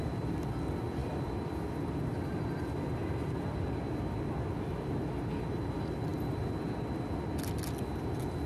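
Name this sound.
background noise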